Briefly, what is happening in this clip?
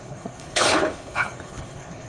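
Several short clicks and knocks.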